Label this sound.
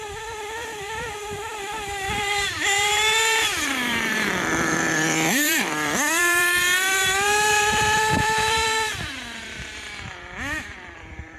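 RC nitro engine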